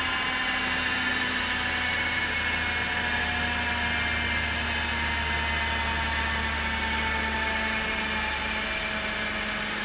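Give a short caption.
Car running on a rolling-road dynamometer: a steady low engine hum under a whine that falls slowly and evenly in pitch, as the car and dyno rollers coast down.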